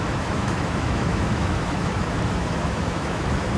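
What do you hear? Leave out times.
A patrol car's engine idling close by.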